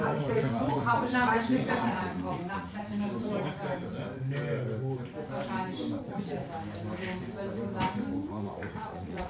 guests talking with the manager of the pub about train connections
the city, the country & me: october 17, 2010
Niederheimbach, Deutschland